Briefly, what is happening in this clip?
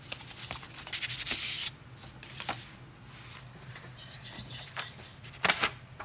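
Paper rustling as a hanging paper wall calendar's page is handled and turned over.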